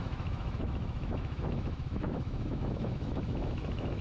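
Motorcycle engine running steadily while riding, with a regular pulsing rumble, and wind rushing over the microphone.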